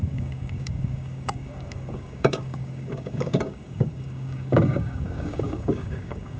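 Scattered light knocks and taps against a canoe, a few of them sharper, over a faint low steady hum.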